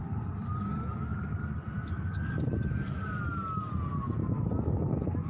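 Emergency vehicle siren wailing in a slow rise and fall: it climbs for about two seconds, slides down for nearly three, and starts to climb again near the end, over a low rumble of traffic.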